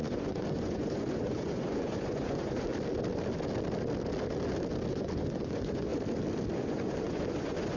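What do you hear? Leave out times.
Motorcycle riding at steady road speed: wind rushes over the camera microphone and mixes with engine and tyre noise in a steady, unbroken roar.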